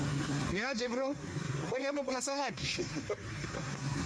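A motorcycle's engine passing on the road, its low hum fading out within the first second, then people's voices talking in short bursts.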